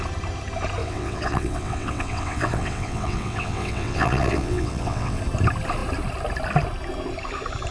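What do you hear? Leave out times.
Water sloshing and gurgling with scattered clicks and knocks over a low rumble, as heard through a camera in or at the water.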